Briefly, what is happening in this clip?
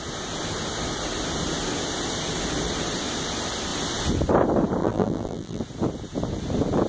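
Heavy storm rain pouring down with gusting wind buffeting the microphone, swelling and easing in surges.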